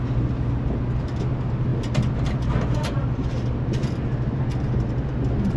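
Light metal clicks of a conveyor toaster's wire chain-link belt being handled and hooked back together, a few scattered ticks over a steady low hum.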